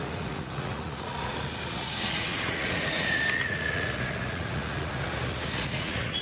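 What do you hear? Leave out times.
Engines of a convoy of motor vehicles running steadily as it moves along, with voices in the background.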